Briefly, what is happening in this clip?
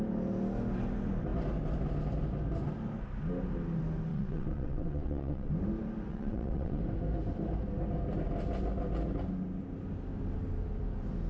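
BMW F80 M3 Competition's twin-turbo inline-six, tuned to Bootmod3 Stage 1, pulling several times through the gears. Its exhaust note rises with the revs and drops between pulls.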